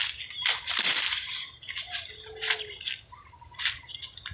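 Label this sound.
corn husks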